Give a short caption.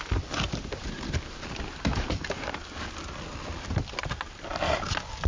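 Hiking boots knocking and scraping on rock as a person scrambles up a steep rocky slope: irregular thuds.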